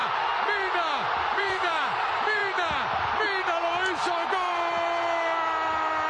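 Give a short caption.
A male football commentator's drawn-out goal cry, the long held vowel of "¡Gol!".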